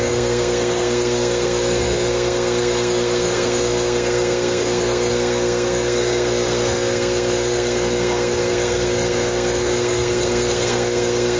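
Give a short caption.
Steady hum of an aquarium pump, with a constant sound of moving water.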